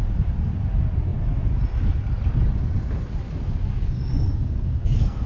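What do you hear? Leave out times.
Wind rumbling on the camera microphone of a moving bicycle, mixed with the steady roar of city traffic.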